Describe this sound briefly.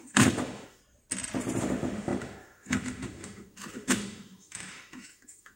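LEGO Technic plastic parts being pulled apart by hand: a few sharp clicks, with scraping and rattling of pieces in between.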